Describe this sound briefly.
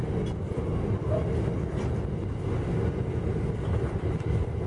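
Empty coal hopper wagons rolling past close by.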